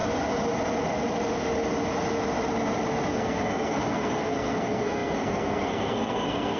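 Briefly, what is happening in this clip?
Coupled E2- and E3-series Shinkansen train slowing as it passes along the platform.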